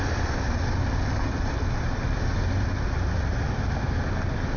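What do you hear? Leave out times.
Traffic on a wet city street in the rain: a steady hiss of rain and tyres on wet pavement.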